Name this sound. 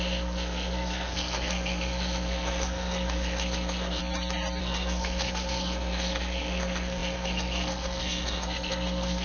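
mains hum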